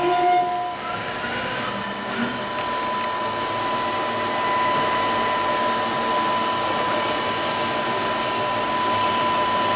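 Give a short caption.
Cincinnati Arrow 500 CNC vertical machining centre running, a steady high whine over a hiss as its axes traverse.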